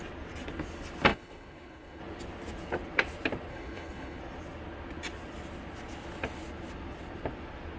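Steady low hum with scattered sharp clicks and taps. The loudest comes about a second in, three follow close together around two and a half seconds in, and a few fainter ones come later.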